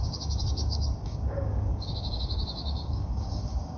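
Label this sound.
bird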